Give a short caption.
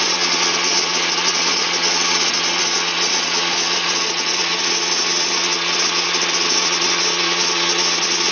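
Bosch angle grinder mounted on a small lathe, running steadily with its wheel grinding a hardened steel ball screw that the lathe turns against it. It is a constant, even whine with a grinding hiss, and it does not change.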